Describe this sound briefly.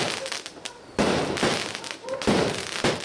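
Backyard fireworks going off: a rapid series of about nine sharp bangs from rockets and aerial bursts, with the hiss of launching rockets and fizzing sparks between them.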